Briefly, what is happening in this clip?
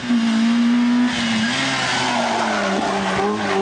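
Rally cars passing one after another, their engines revving hard, the pitch rising and falling as they brake, change gear and accelerate out of corners. The sound cuts off abruptly between cars a couple of times.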